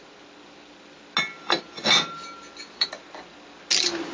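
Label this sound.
ratchet screwdriver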